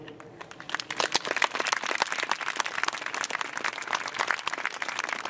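Crowd applauding: scattered claps about half a second in quickly build into dense, sustained clapping.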